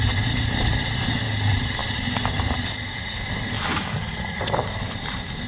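Fatbike rolling along a snowy trail, with wind rumbling on the camera microphone and a few sharp knocks from the bike about halfway through and later on.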